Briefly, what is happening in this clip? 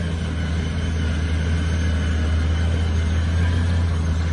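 Truck-mounted Tebbe manure spreader at work: a steady, low engine drone under load with the spreader mechanism running.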